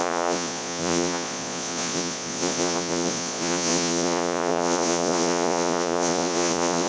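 Wind buffeting the microphone over the rush and splash of choppy water in a fast spring-tide current. The wind drops about half a second in and builds again a few seconds later.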